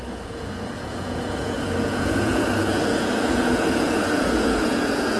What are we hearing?
Sound effects > Vehicles
tram rain 14
tram, rain, motor